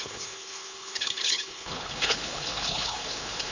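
Chicken drumsticks sizzling and crackling as they fry in butter and oil in a frying pan. A steady hum is heard until about halfway through, where the sound changes abruptly.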